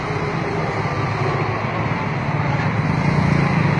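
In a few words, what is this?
traffic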